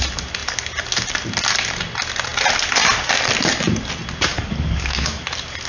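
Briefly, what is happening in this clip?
Plastic trading-card pack wrappers being torn open and crinkled by hand, the rustling coming and going irregularly as pack after pack is opened.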